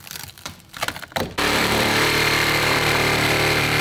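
Rotten plywood crackling and snapping as pieces are pulled off a boat transom by hand, then about one and a half seconds in a reciprocating saw starts and runs steadily with a high whine, cutting into the rotten transom.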